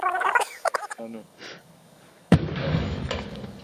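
A pressurised LPG bottle bursting in a fire: one sudden bang about two and a half seconds in, followed by a rumbling rush that fades over a second or so. Voices are heard in the first second.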